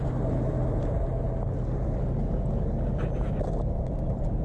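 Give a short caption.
Heavy wind buffeting an outdoor microphone, a dense low rumble with a steady low hum underneath.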